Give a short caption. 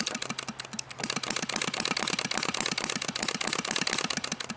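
Rudy Kouhoupt-design model non-compression engine, spark-ignited and running on Coleman fuel, firing with a rapid, even clatter of sharp pops.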